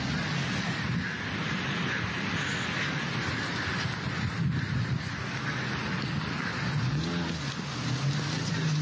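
Street noise picked up by a mobile phone's microphone: a steady, loud rushing hiss with a motor vehicle's engine running beneath it, its pitch wavering near the end.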